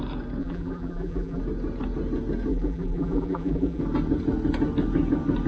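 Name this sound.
seat motor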